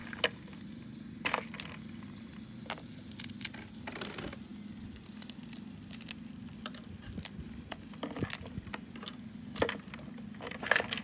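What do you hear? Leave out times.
Irregular sharp clicks and crackles over a low steady hum.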